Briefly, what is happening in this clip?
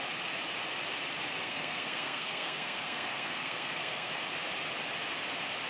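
Waterfall running in a steady, unbroken rush of falling water.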